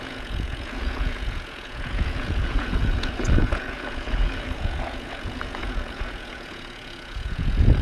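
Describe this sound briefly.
Mountain bike ridden over a rough dirt-and-rock trail, heard from a camera on the rider or bike: a rumble of tyre and frame rattle with irregular knocks over bumps, and wind buffeting the microphone.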